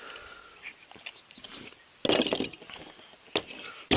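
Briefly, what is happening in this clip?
Claw hammer striking apple snails on a plastic board, cracking their shells.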